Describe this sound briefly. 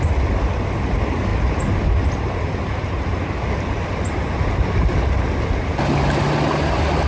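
Floodwater from a swollen creek running over and beside a road.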